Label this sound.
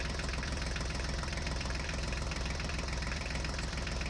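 tractor engine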